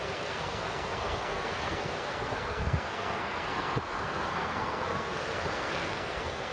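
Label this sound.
ocean waves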